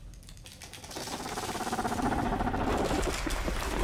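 Rapid, dense clicking with a drone beneath, starting quiet and swelling steadily louder from about a second in.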